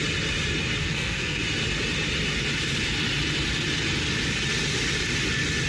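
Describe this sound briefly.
Jet airliner engines at takeoff thrust, heard from outside: a steady, loud rumble with a high-pitched engine whine made of several held tones over it.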